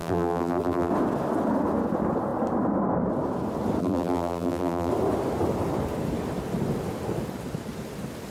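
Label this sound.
rain and thunder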